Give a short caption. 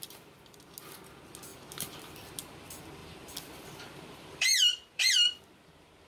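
Indian ringneck parakeet calling.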